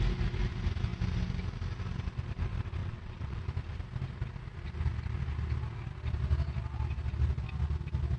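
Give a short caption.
Steady low background rumble.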